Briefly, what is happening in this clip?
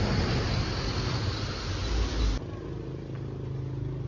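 Road traffic.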